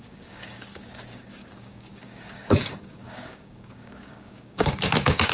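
A stiff, not-yet-broken-in tarot deck being shuffled: one knock of the deck about two and a half seconds in, then a fast run of card flicks lasting about a second near the end.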